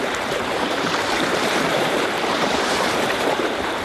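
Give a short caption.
Steady rushing, splashing water noise.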